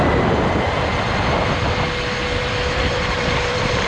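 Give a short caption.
Electric go-kart motor whining at a high steady pitch that drops and climbs back several times as the kart slows and speeds up again, over a loud, steady rushing noise.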